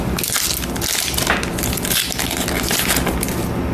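Wrapper of a Topps Star Wars Card Trader pack crinkling and crackling as it is handled and opened by hand; the crinkling dies down about three and a half seconds in.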